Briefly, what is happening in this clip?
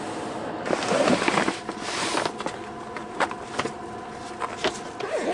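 Rustling and a zipper as a camping gear bag is handled and opened, with short ticks of buckles or fittings.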